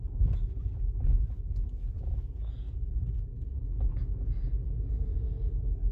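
Low rumble of a car heard from inside the cabin as it rolls slowly into a parking lot, with two brief thumps about a half and one and a half seconds in.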